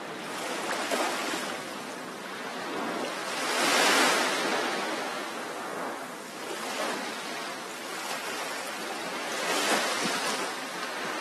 Spain - Waves Pegura Beach
Waves lapping Segura Beach, it had been windy the day before but this day sunny and calm. Sony M10 Rode Stereo Videomic Pro X
Peguera, Illes Balears, Spain, 9 March 2017, 08:30